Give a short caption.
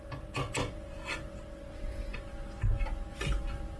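Irregular small clicks and taps of a screwdriver and a small M3 screw against a 3D printer's bed plate and frame as the screw is worked into place, some coming in quick clusters. A faint steady hum runs underneath.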